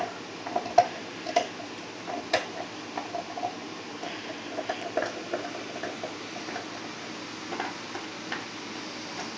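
Irregular soft clicks and light scratches of fingertips and fingernails rubbing over a boa constrictor's head scales close to the microphone.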